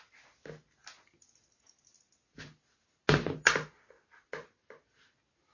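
A metal mesh sieve being handled and knocked against a plastic mixing bowl while sifting flour: scattered light taps, with a louder cluster of knocks about three seconds in as the sieve is gripped and shaken.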